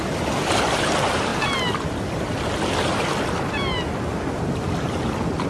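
Steady seaside ambience of waves and water washing, with two short cries that fall in pitch, about two seconds apart.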